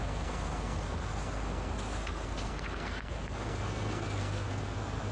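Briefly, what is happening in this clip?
Stream water rushing steadily over a concrete weir.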